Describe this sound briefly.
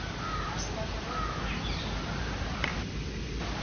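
Birds calling over a steady background rumble and hiss.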